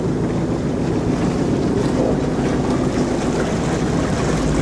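Boat engine running steadily as the boat comes into an anchorage, with wind noise on the microphone.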